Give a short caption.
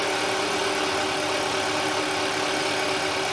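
Bosch diesel injection-pump test bench driving an overhauled Bosch H-series injection pump at a steady speed: a loud, unchanging mechanical run with a steady pitched hum over dense clatter and hiss.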